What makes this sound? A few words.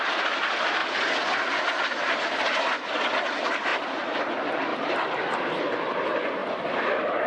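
jet aircraft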